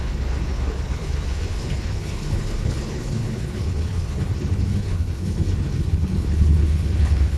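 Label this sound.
gas burner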